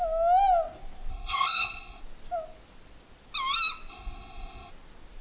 Gemeinde Keutschach am See, Österreich - 2 Waldkäuzchen im Dialog
in a quiet apple garden, two brown owls talk to each other. At the end, a surprising finish results